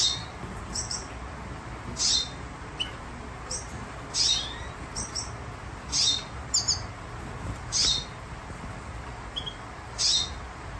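Siskins calling in a flight cage: short, high chirps, some falling in pitch, spaced irregularly about every second.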